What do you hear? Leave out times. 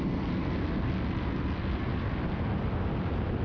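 Onboard sound of a Bomber-class stock car's engine running hard in traffic on a short oval.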